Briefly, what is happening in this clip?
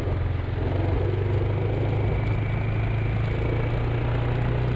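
Motor scooter engine running under way, heard from on board with wind and road noise.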